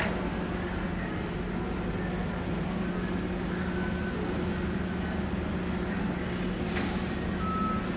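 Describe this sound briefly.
Forklift engine running steadily.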